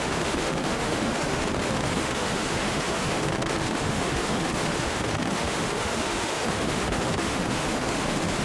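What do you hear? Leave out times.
Steady, loud wind rush over the microphone of a camera on a moving motorcycle.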